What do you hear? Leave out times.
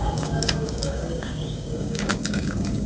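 Plastic piping bag crinkling faintly as it is squeezed and handled, with scattered small clicks.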